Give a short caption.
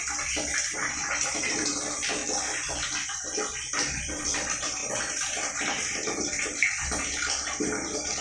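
Water running and splashing continuously.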